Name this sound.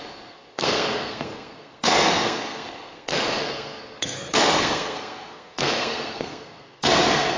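percussion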